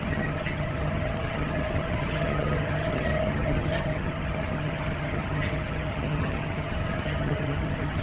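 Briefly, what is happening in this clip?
Steady roar of wind over a ferry's open upper deck.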